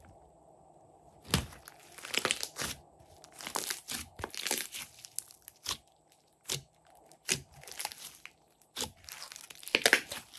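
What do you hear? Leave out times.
Glossy slime being stretched, pressed and squeezed by hand, giving irregular sticky pops and clicks.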